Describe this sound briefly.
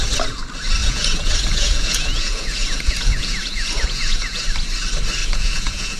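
Spinning reel being wound to retrieve a cast lure.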